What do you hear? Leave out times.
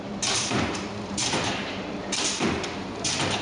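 GKS Minipack 150 sachet packaging machine with its Minifill dosing pump running, packing dressing.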